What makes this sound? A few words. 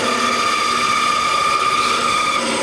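bandsaw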